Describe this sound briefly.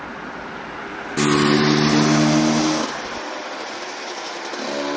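Motor vehicle engines running steadily.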